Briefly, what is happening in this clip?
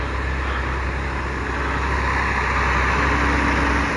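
Engine of a large John Deere tractor with dual wheels running steadily as it drives in across the grass, growing a little louder as it comes closer.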